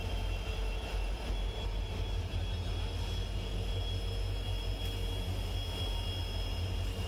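Several Indian Railways diesel locomotives coupled in a line, their engines running with a deep steady rumble and a steady high whine above it.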